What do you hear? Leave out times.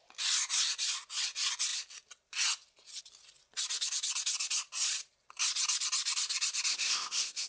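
Hand nail file rasping across acrylic nails in fast back-and-forth strokes, in several runs with short pauses between them, taking the sharp edges off the newly applied acrylic.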